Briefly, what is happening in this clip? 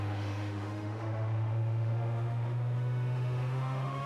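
GTU 1000 megawatt-class gas turbine spooling up after light-off: a whine climbing steadily in pitch over a loud rush of air and combustion.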